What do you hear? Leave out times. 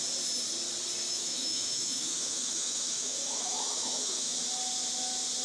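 Bacci Artist six-axis CNC woodworking machining centre running.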